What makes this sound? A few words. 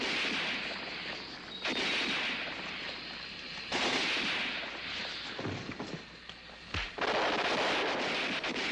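machine gun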